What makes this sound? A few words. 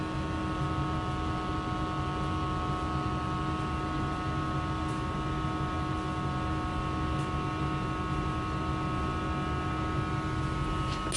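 electrical hum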